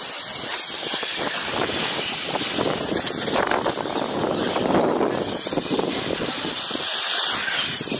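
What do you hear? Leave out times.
Electric 1/8-scale RC buggies, including a Serpent 811 BE Cobra, running across grass in a steady, noisy rush with a strong high hiss.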